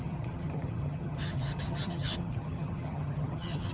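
Black marker drawing lines on paper: a quick run of scratchy strokes about a second in and another near the end, over a steady low hum.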